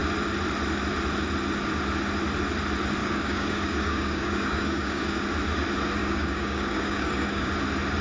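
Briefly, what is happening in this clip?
Lockheed T-33 jet trainer's turbojet engine and slipstream heard from inside the closed cockpit in flight: a loud, unchanging drone with a constant hum under it.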